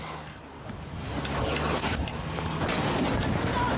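Low rumble of road traffic, swelling over the first couple of seconds, with a few scattered knocks.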